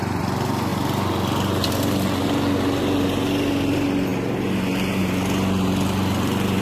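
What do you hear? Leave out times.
Lawn mower running steadily as it cuts grass.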